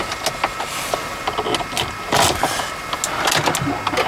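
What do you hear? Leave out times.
Scattered clicks and knocks inside the cabin of a 2008.5 Mazdaspeed3 as it is readied for a cold start.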